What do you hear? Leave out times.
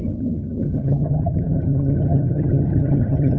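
Scuba diver breathing through a regulator, heard underwater.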